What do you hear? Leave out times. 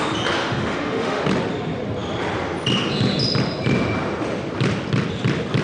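Squash rally: irregular sharp knocks of the ball off rackets, walls and floor, with short high squeaks of shoes on the wooden court floor.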